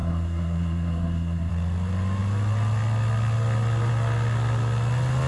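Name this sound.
aircraft engine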